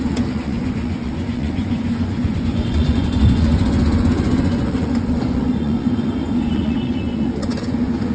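An engine running steadily at idle: a low hum with one constant tone.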